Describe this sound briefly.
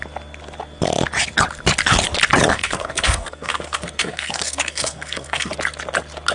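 A French bulldog crunching and chewing raw cucumber and leafy vegetables close to a microphone: dense, irregular crisp bites and wet munching.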